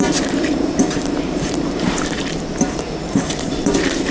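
Fingers mixing and squishing rice with curry on a stainless steel plate while eating by hand, with scattered small clicks against the steel, the sharpest one near the start.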